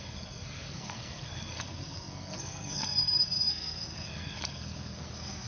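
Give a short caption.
Outdoor background sound.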